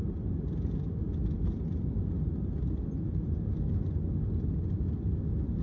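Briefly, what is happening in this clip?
Steady low roar of engine and airflow inside the cabin of an Airbus A319 airliner in flight, with a few faint clicks.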